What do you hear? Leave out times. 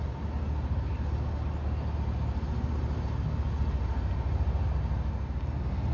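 Steady low rumble of airport background noise with a faint high whine.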